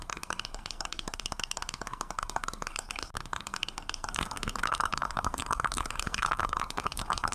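Close-miked ASMR mouth sounds: a dense run of rapid wet clicks and smacks. It grows louder about halfway through, with stronger clusters of clicks.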